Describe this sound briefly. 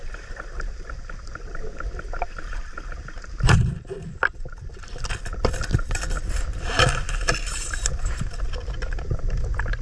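Muffled underwater sound picked up by a camera in a waterproof housing: a low rumble of moving water with a faint steady hum, broken by several sharp clicks or knocks.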